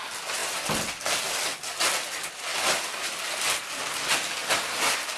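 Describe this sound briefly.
Clear plastic wrapping crinkling and rustling as it is pulled off an exercise machine's metal frame and padding.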